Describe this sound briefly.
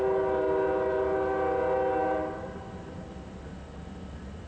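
Freight locomotive air horn sounding a steady multi-note chord in three blasts.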